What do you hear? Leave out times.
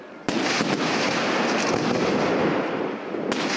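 Aerial firework shells bursting in a dense, rapid barrage, the bangs overlapping into a continuous din.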